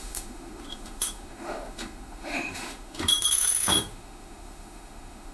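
Glass Ramune bottles clinking as they are handled: a few single clinks, then a loud cluster of ringing clinks and rattling about three seconds in.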